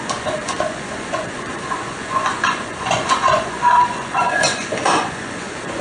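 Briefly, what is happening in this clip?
Irregular light clicks and clinks as the crank-and-paddle top of a 1915 jar butter churn is worked and twisted down onto the glass jar of cream to seat it properly.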